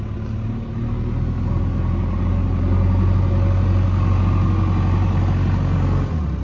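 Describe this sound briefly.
Diesel engine of a JCB backhoe loader running close by, a steady low note that shifts suddenly in level and pitch a few times.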